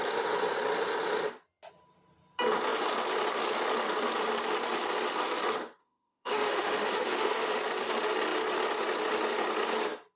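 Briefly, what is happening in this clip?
The electric drive system of a 3D-printed RC M1A2 Abrams tank running steadily, a dense motor whir with the plastic tracks clattering around the sprocket and road wheels. The sound cuts off abruptly several times and picks up again.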